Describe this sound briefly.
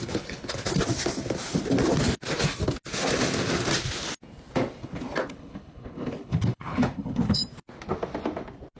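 A string of short household cleaning sounds cut one after another, with running and pouring water among them.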